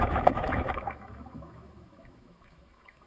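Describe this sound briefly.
A scuba diver breathing underwater through a regulator.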